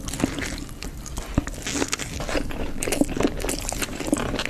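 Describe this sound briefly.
Close-miked chewing and biting of pizza.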